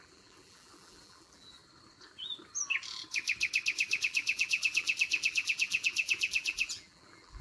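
Nightingale singing: a few short whistled notes about two seconds in, then a fast rattling run of one note repeated about eleven times a second for some three and a half seconds, which stops abruptly. A faint steady high tone runs underneath.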